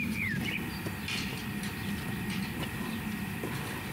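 Footsteps through churned, rutted mud, with a bird chirping a few short rising-and-falling notes near the start and again near the end.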